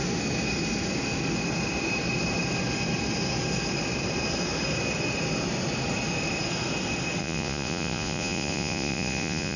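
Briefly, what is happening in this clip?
Steady whine of a jet airliner's turbine on the apron: a few fixed high tones over a continuous rush.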